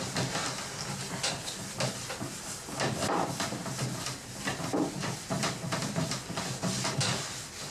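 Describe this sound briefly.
Shellac polishing pad rubbed in circles over a walnut-veneered tabletop while top-coat shellac is applied by hand: a faint, soft rubbing with many small irregular ticks and taps.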